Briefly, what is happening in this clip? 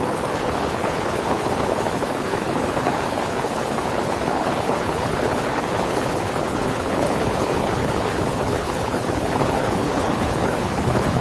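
Heavy rain falling steadily, a dense, even hiss of drops on wet ground and water with no let-up.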